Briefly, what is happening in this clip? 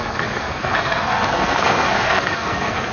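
Skis sliding over groomed snow: a steady scraping hiss that swells and eases as the skiers turn and check speed.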